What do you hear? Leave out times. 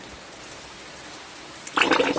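Gear oil glugging in uneven bursts as it is poured from a one-litre bottle into a pump transfer bottle, over the steady hiss of heavy rain.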